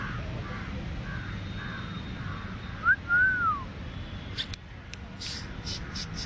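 A short whistle that rises, then arches down, about two and a half seconds in, the loudest sound here, followed by a string of quick, sharp clicks, over birds chattering in the background.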